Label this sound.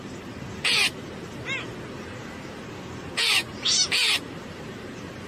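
crow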